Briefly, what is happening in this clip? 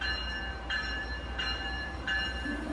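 Amtrak passenger train hauled by a Siemens ACS-64 electric locomotive rolling past at low speed. Under a steady low rumble, the wheels click regularly over rail joints and squeal in high steady tones.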